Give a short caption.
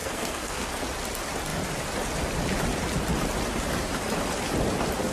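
Steady heavy rain falling, a dense even hiss of drops.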